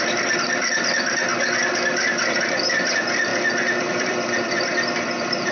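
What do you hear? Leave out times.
A large twist drill in a milling machine, run in low gear with cutting oil, drilling out an existing hole to a larger size. It makes a loud, high, rapidly pulsing cutting sound over a steady hum from the mill's motor and gearing.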